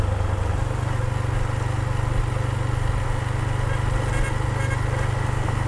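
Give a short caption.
Small motorcycle engine running steadily while under way.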